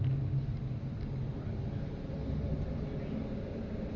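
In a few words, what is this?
rumble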